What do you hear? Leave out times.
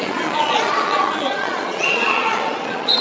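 Indistinct voices and chatter of spectators in a gymnasium.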